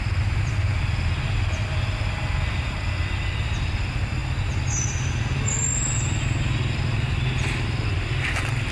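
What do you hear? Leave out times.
Outdoor ambience.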